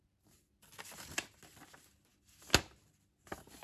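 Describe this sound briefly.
Scattered clicks, taps and rustles of handling.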